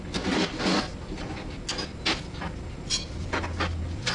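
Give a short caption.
Metal parts and tools clanking and rattling as a two-post car lift is assembled.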